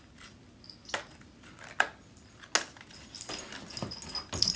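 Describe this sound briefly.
Plastic packaging crinkling and clicking in the hands as a lip balm is worked out of it, with a small dog whimpering now and then.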